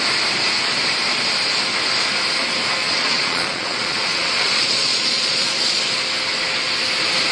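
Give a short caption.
World Dryer Airforce high-speed hand dryer running with a steady rush of air.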